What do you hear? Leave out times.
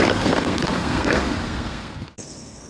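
Crinkling of a crunchy kale chip bag and crunching of the chips being eaten, dense and crackly.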